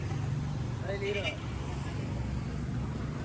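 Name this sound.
traffic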